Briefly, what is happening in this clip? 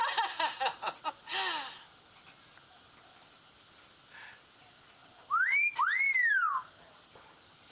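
Hill myna calling.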